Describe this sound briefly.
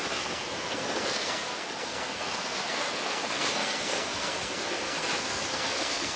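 Water rushing along the hull of a sailing yacht under way, mixed with wind buffeting the microphone.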